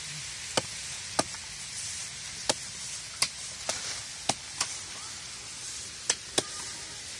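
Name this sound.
hatchet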